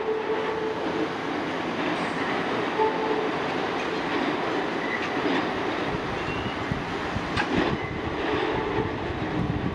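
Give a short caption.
New York City subway train running slowly around a curve on elevated track.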